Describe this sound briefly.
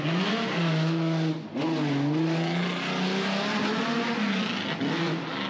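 Ford Capri race car's engine being revved hard in repeated throttle blips, its pitch climbing and falling again and again.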